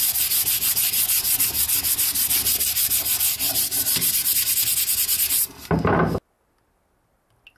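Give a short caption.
A wooden axe handle is rubbed down by hand with an abrasive pad in fast, steady back-and-forth scrubbing.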